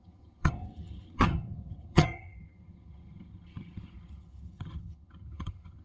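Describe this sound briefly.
Handling noises from someone moving about among boxes and clutter.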